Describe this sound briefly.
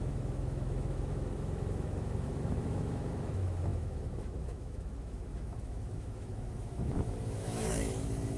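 Volkswagen Beetle's air-cooled flat-four engine running while driving in traffic, heard from inside the cabin with road noise; its pitch rises and falls as the car speeds up and slows.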